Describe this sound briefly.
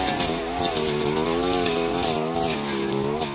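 Backpack brush cutter engine revving up from idle as its blade cuts into a leafy bush, the engine pitch dipping and rising under the load.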